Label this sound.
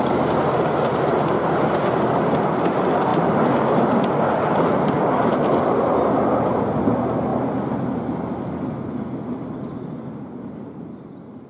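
miniature train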